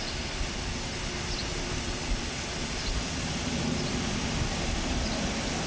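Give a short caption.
Automatic gantry car wash spraying water jets over a car: a steady hiss of spray.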